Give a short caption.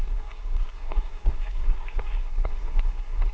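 Wind rumbling on a helmet-mounted camera as a bicycle rides a bumpy dirt track.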